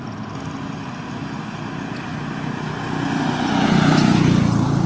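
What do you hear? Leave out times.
Motor vehicles passing on a road.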